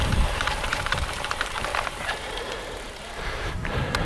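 Wind and rolling noise on the rider's microphone from a bicycle ride, fading steadily as the bike slows to a stop, with a few faint clicks.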